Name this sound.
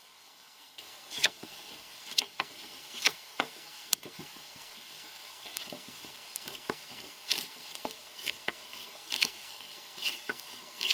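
tool strikes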